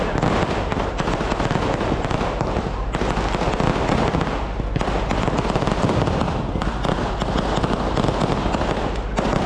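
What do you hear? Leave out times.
Aerial fireworks going off in a dense, unbroken barrage of rapid bangs.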